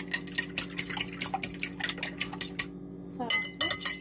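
Metal fork beating a runny egg-and-milk quiche filling in a glass pie dish: quick, regular clicks of metal against glass, several a second. Near the end come a few ringing clinks of the fork on the glass.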